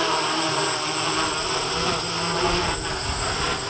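Q450 quadcopter's propellers and brushless motors whirring as it hovers low, the pitch wavering up and down as the motors hold it against gusts. Wind buffets the microphone with a low rumble that grows stronger about two and a half seconds in.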